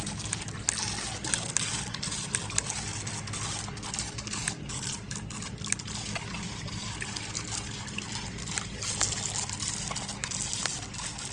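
Lake water lapping and trickling among shoreline rocks, with a steady low rumble underneath and scattered faint ticks.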